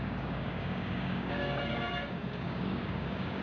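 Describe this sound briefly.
Steady road traffic passing alongside.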